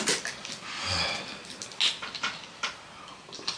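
A man breathing hard from the burn of very spicy noodles, with one breathy exhale and a short grunt about a second in. Around it come sharp clicks and crackles of a plastic water bottle being handled and drunk from, the loudest click a little past the middle.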